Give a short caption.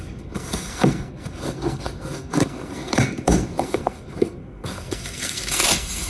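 Cardboard shipping box being opened by hand: flaps pulled open with tearing and scraping and several sharp snaps.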